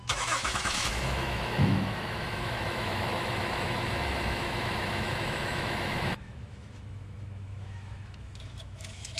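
Honda Ridgeline's 3.5-litre V6 started after an oil change to circulate the fresh oil: the starter cranks briefly, the engine catches about one and a half seconds in and runs loudly for a few seconds, then the sound drops abruptly to a low steady hum. A few light clicks in the engine bay near the end.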